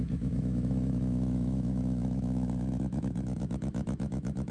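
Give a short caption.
Honda CB1000R's inline-four engine with a CS Racing full aftermarket exhaust, cold-started.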